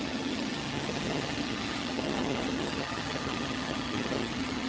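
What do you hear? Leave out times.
JCB telescopic wheel loader's diesel engine running steadily with a constant drone.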